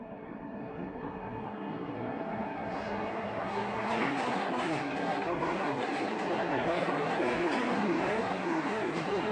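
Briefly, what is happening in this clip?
New York City Subway R160A-1 train pulling into an underground station.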